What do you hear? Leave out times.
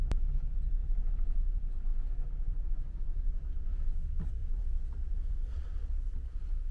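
Steady low rumble of a large car ferry's engines and hull, heard from inside the ship.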